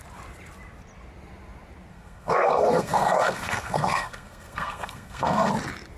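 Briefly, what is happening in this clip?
Dogs play-fighting, giving bursts of barks and growls.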